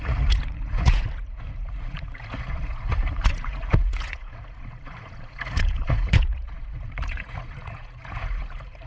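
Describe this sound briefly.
Rushing whitewater around a kayak's bow, with frequent sharp splashes of water slapping the hull and paddle strokes.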